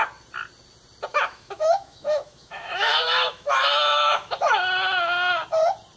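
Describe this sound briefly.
Green parrot crying and whining.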